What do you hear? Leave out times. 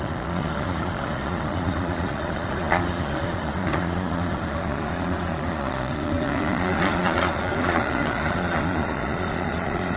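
Sumitomo hydraulic excavator's diesel engine running steadily under load as it works in deep mud.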